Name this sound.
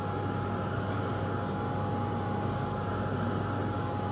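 hair dryer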